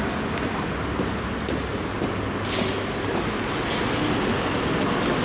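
Steady low background rumble with a few faint, sharp clicks scattered through it.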